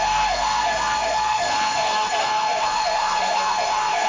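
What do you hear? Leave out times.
Fire truck sirens sounding.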